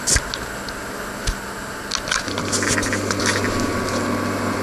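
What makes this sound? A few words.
kitchenware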